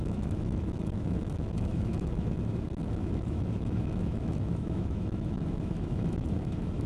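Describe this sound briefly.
Steady low cabin rumble of a Boeing 777-300ER's GE90 engines and airflow on final approach with flaps extended, heard from a window seat beside the wing.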